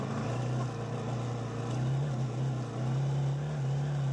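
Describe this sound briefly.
Quad bike (ATV) engine running under way on a dirt track.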